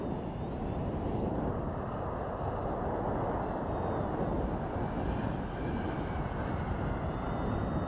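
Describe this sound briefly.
Rushing airflow on the camera microphone of a paraglider in flight, loud and steady, with thin high tones that slowly rise and fall above the rush.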